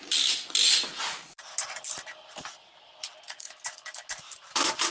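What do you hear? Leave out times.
Hand socket ratchet clicking in short bursts, undoing the 10 mm bolts that hold the fuel rail.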